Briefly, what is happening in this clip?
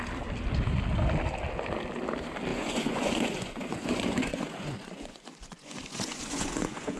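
Trek Remedy mountain bike riding down a dirt trail, its tyres rolling and rattling over the ground, with wind buffeting the GoPro's microphone.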